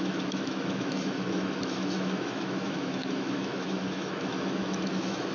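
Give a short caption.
Steady low hum and hiss of background room noise, broken by three faint clicks.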